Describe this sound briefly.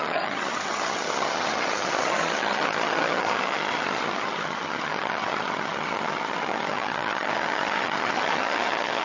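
City road traffic on wet streets in the rain.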